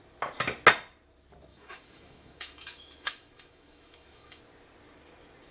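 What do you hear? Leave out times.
Metal kitchen clatter.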